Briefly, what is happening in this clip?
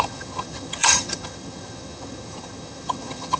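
Scattered sharp clicks and ticks of fingernails picking and prying at the packaging of a new pressed-powder compact, with two louder snaps.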